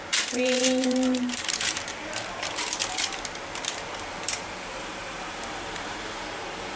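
Carrot-cake batter being poured and scraped out of a bowl into a parchment-lined foil pan: scattered clicks and scrapes of utensil against bowl, with a steady hum lasting about a second shortly after the start.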